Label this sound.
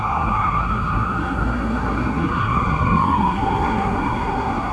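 siren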